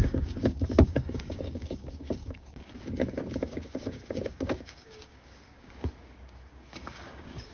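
Quick, uneven clicking and rattling as the shift knob is twisted off the manual gear lever of a 1976 Mercedes 240D by hand. It thins out after about five seconds.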